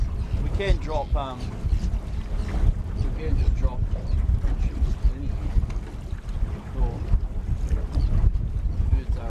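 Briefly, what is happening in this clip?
Wind buffeting the microphone on an open fishing boat at sea.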